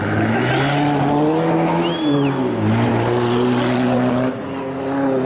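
Stock-car racing engines revving hard on a dirt track, their pitch rising and falling as the cars accelerate and lift through the bends. A brief high whine rises and falls about two seconds in.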